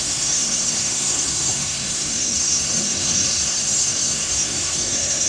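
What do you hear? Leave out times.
CopterX 450 electric RC helicopter in flight: a steady high whine from its motor and drive gears over the rush of the spinning rotor blades.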